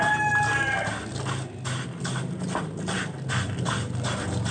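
A rooster crows once at the start, one long call lasting about a second and a half. After it come soft, rapidly repeated squishing strokes from hands kneading chopped meat in a plastic bowl, over a low steady hum.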